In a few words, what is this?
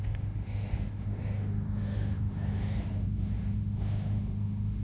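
lawnmower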